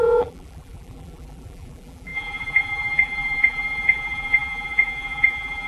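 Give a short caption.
A phone call being answered by a modem, heard over a cordless phone's speaker.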